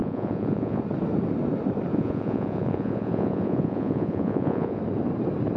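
CAT 140M2 motor grader's diesel engine running as the machine drives past, its blade scraping and pushing dirt, mixed with wind buffeting the microphone. A steady, rough noise with no clear pitch.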